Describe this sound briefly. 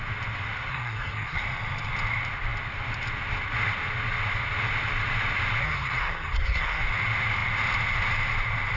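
Wind rushing over a GoPro HD camera carried on a mountain bike during a fast descent on a paved road.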